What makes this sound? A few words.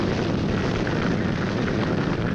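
wind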